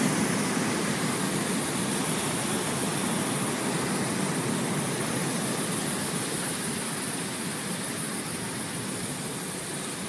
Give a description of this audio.
Recording of crickets and wind from a shelter in Haloze.